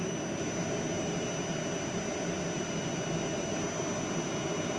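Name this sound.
vacuum cleaner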